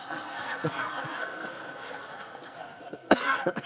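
Congregation laughing and murmuring at a joke. Near the end come a few short, loud bursts of laughter from a man close to the microphone.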